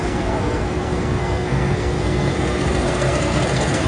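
Electric sewing machine motor running steadily as a line of stitching is sewn, a constant hum with a thin steady tone.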